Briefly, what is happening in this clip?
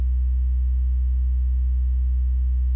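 Steady low electrical hum with a stack of even overtones, unchanging throughout, broken only by four faint clicks.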